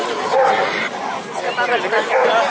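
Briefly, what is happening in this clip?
Dogs barking over the chatter of a crowd.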